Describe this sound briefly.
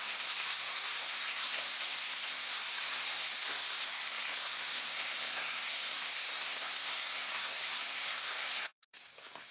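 Pieces of walking catfish frying in hot oil in a wok: a steady sizzle.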